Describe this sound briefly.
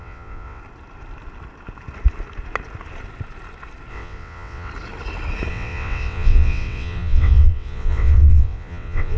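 Blokart land yacht rolling over sand.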